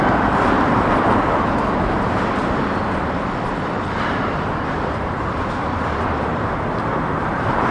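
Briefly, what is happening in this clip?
City street ambience: traffic noise rising and falling as vehicles pass, with a few faint clicks.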